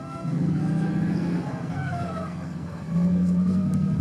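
Suzuki Vitara off-road trial vehicle's engine running and revving hard in two bursts of throttle, about half a second in and again past the middle, dropping back between them.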